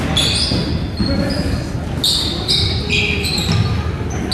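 Basketball game on a hardwood gym court: a basketball bouncing and sneakers giving several short, high squeaks on the floor, over the hall's crowd murmur.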